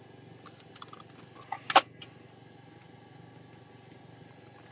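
Low steady background hum with a few faint ticks, and one sharp click about two seconds in.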